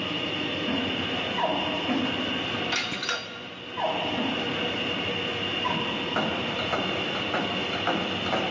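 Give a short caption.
Steady machine-shop din of running machinery, with a few light metal clinks and knocks as heavy lathe parts such as the steady rests are handled.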